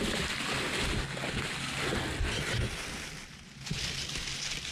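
Footsteps in waders through dry, rustling grass and mud at a creek's edge, with some water sloshing; it gets quieter near the end.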